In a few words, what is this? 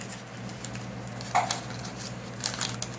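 paper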